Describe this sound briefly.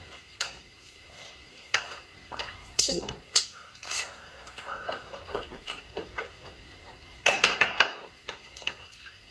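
Close-miked eating sounds: a person chewing with wet smacking and many sharp, irregular clicks as she eats noodles, sausages and meatballs.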